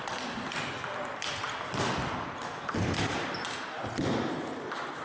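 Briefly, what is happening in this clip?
Table tennis ball clicking off rackets and the table in quick rallies, with gaps between points.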